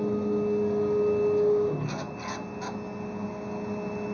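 Laser cutter's belt-driven gantry motor running as the head carriage travels: a steady two-tone hum that shifts in pitch about one and a half seconds in, with a few ticks just after, then a lower hum.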